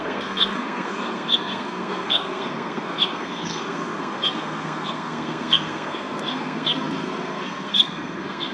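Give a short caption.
A squirrel calling from farther off.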